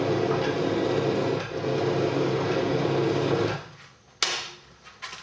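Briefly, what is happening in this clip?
Forge blower running steadily.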